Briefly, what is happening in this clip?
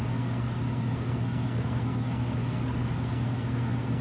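Steady low hum over a faint hiss, unchanging.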